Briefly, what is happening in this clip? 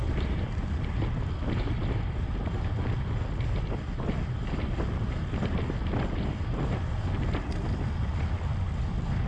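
Loud, steady wind buffeting the microphone, a deep rumble strongest in the low range.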